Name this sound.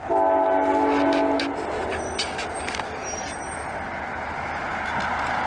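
train horn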